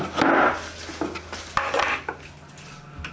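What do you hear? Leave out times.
Workshop assembly sounds: plywood pieces and bar clamps knocked and set down on a bench, along with short whirring runs of a cordless drill-driver driving screws into plywood.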